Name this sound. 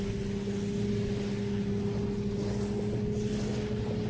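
motor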